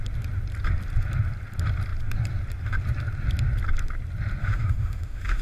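Ski touring steps: skis fitted with ski crampons scraping over snow about once a second, with short sharp clicks, over a steady wind rumble on the microphone.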